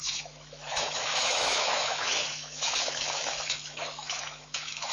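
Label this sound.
elephant splashing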